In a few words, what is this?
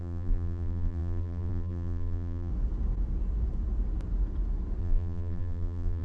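car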